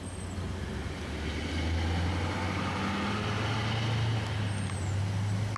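A motor vehicle passing, its low engine rumble swelling over the first few seconds and easing off again, with a single sharp click near the end.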